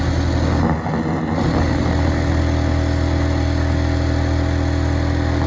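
New-Tech FD-62G-06MS six-thread flat seam industrial sewing machine, with a direct-drive servo motor, running at speed while stitching spandex jersey: a loud, steady mechanical hum and whir that starts abruptly and settles into an even pitch after a second or two.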